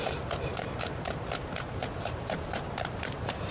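Horse's hoof (tinder) fungus being frayed up by hand into fine tinder: a quick, even series of short, dry scraping strokes, about four a second.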